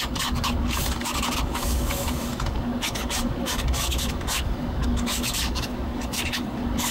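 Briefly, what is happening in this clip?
Felt-tip pen strokes scratching on journal paper: quick, irregular strokes, close together, over a steady low hum.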